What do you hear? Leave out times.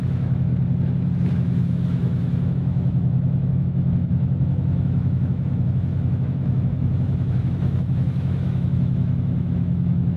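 Steady low engine drone from a boat on open water, with wind buffeting the microphone and waves splashing now and then.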